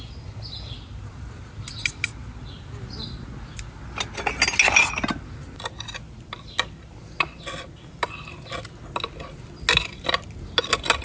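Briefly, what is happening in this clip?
Scattered knocks and clinks of dishes and a plastic pickle jar being handled.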